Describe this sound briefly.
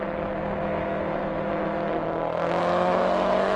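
Turbocharged 2004 Subaru Forester XT engine with a Blouch 18G-XT turbo, run through a 5-speed manual. It cruises steadily.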